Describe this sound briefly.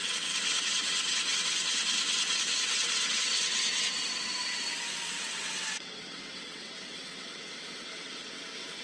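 N-scale model trains running on the layout track: a fast, rattling whir of small motors and wheels on rail.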